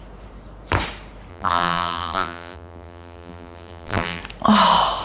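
A woman sighing out twice, slow breathy exhalations as she relaxes for a chiropractic neck adjustment. Two short sharp clicks come between them, about a second in and near the end.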